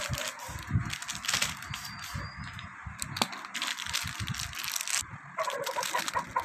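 Plastic wrapping crinkling and crackling as a row of small bottles wrapped in it is picked up and handled, with light handling knocks.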